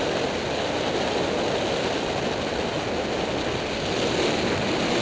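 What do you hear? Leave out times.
Steady wind rush and riding noise from a Yamaha FZ6-R sport motorcycle at road speed, heard on a camera on the bike, the engine blended into the wind.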